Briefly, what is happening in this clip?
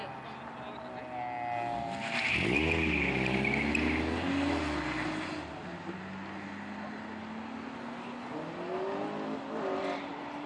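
Street-racing cars accelerating hard, engines revving up and down in pitch.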